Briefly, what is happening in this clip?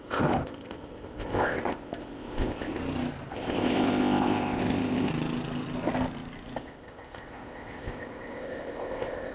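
Sharp knocks and clunks of a cast-iron electric motor housing being shifted and turned over on a wooden box while its stator is rewound with copper magnet wire.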